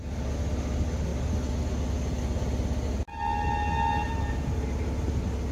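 Motorboat engine running with a steady low drone. A little over two and a half seconds in, after a brief break, a high steady horn tone sounds for about a second and a half.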